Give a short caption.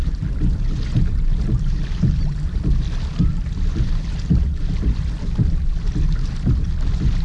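Wind buffeting the camera microphone, with water washing along a moving kayak's hull.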